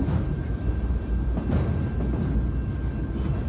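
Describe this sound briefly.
Freight train of auto rack cars rolling past: a steady low rumble with irregular clacks of wheels over the rail joints and a thin steady high tone running underneath.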